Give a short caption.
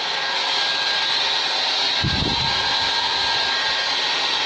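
Handheld hair dryer switched on and blowing steadily, a strong even hiss with occasional brief low bumps.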